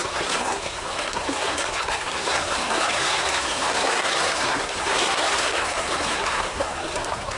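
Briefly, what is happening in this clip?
Small waves sloshing and splashing around a camera held at the water's surface.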